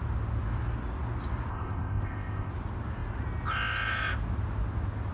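A crow gives one harsh caw about three and a half seconds in, over a steady low background rumble.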